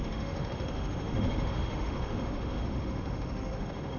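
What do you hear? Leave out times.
City street traffic: cars driving past on a multi-lane road over a steady low rumble.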